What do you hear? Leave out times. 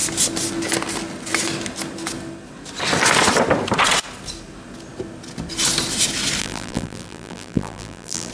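A4 printer paper handled and folded by hand, rustling and crinkling in short irregular bursts.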